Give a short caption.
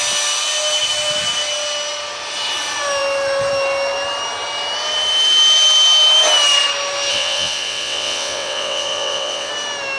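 Detrum 70mm electric ducted fan on a foam RC jet whining at high throttle in flight.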